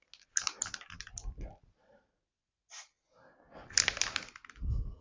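Can of Tesa extra-strong spray adhesive spitting in short crackly spurts with a couple of brief hisses, the strongest about two-thirds through, followed by a few dull knocks. The can is spurting instead of misting: it is not atomising the glue properly.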